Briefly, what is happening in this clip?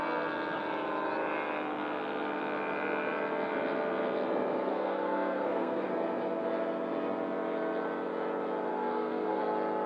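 Several radio-controlled model aircraft engines droning overhead, their overlapping tones drifting up and down in pitch as the planes turn and pass.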